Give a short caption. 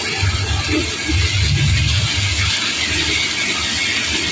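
Maggi noodles simmering in a pan of masala water.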